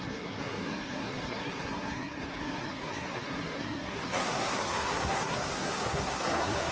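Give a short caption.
Steady rushing noise of fast-flowing floodwater, without any distinct events.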